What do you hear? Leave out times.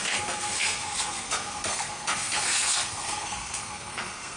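Paper playing cards being handled.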